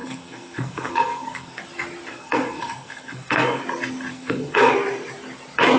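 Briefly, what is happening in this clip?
Chef's knife chopping through minced carrot onto a plastic cutting board.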